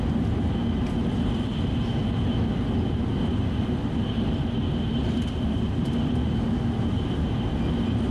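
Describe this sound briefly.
E5 series Shinkansen running at speed, heard from inside the passenger car: a steady, loud rumble with a constant low hum and a faint high whine over it.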